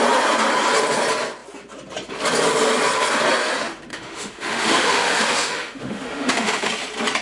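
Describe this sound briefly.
A hand truck drags a concrete countertop slab on a plywood board across a concrete floor, making a loud rolling and scraping noise.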